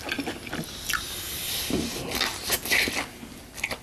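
Crunchy bites and chewing of a deep-fried, sugar-coated Korean hot dog with a mozzarella filling: scattered crisp crackles of the fried batter crust.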